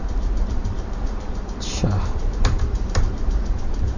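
Computer keyboard keystrokes: about three sharp key clicks in the second half, over a steady low hum.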